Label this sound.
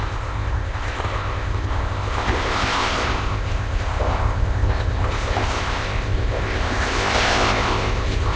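waves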